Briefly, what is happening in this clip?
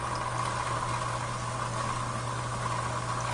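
Aquarium filter running: a steady bubbling of water over a constant low hum.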